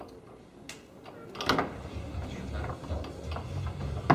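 Sharp knocks and clicks of play on a Tornado foosball table: the ball struck by the rod-mounted plastic men and rapping against the table. The knocks are scattered, the loudest comes near the end, and a quick run of smaller clicks follows it.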